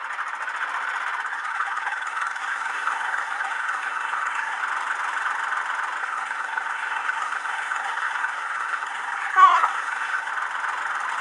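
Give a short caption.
Recorded Sentinel 0-6-0 diesel-hydraulic shunter engine sound from an ESU LokSound decoder, played through a small Sugarcube speaker in a Hornby OO model, so it has no deep bass.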